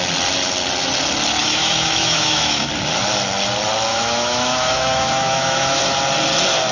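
Engines of several demolition derby cars running and revving together, their pitches rising and falling over one another.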